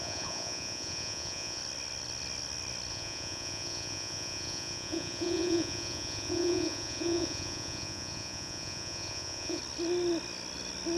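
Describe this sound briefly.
An owl hooting.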